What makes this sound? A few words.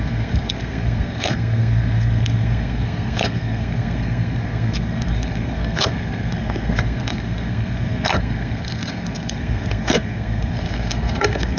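slime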